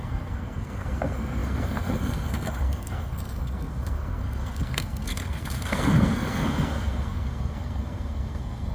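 Creek water running over a small weir, with wind on the microphone. About six seconds in comes a loud splash as a dog leaps into the water.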